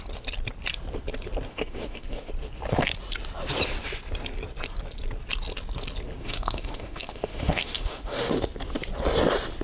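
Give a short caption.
Close-miked eating: chewing with many small clicks throughout, and several louder slurps of wide noodles from spicy broth.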